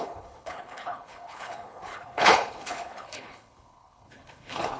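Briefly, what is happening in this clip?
Nylon fabric skirt of a Cat's Meow motorized cat toy rustling and scraping in several sharp bursts as a cat paws and pounces at it, over a faint steady whir of the toy's motor.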